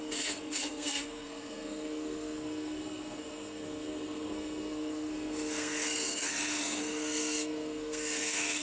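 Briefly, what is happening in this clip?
Wood lathe running with a steady motor hum while a turning tool is worked against the spinning wood in repeated passes, each a burst of hiss. The first passes are longer.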